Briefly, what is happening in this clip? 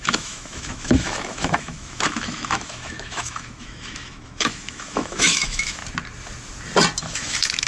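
Spray-painting work sounds: scattered taps, clinks and knocks of spray cans and paper masks handled on the work surface.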